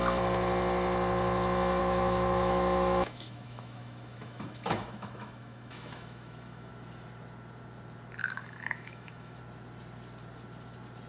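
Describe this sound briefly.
Espresso machine pump buzzing steadily as it pulls a shot.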